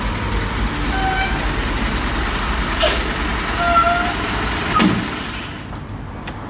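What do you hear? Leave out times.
Isuzu FTR box truck's diesel engine rumbling as it pulls up and stops.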